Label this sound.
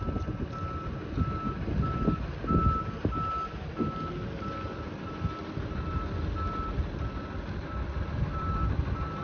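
reversing alarm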